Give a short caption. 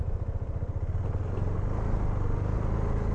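Motorcycle engine running steadily under way, a low, rapid pulsing engine note with road and wind noise over it.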